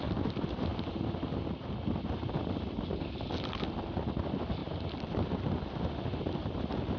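Wind buffeting the microphone over water rushing past the hulls of a Hobie 20 catamaran sailing fast, with two brief sharper hits, about three seconds in and near the end.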